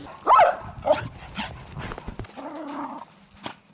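A dog barks, loudest once about half a second in, followed by a few softer barks and a short drawn-out one.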